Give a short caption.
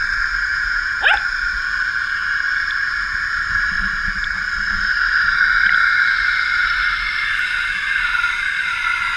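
Pool water lapping at the waterline against a steady high-pitched drone.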